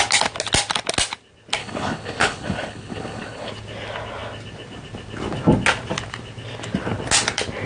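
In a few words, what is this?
toy gun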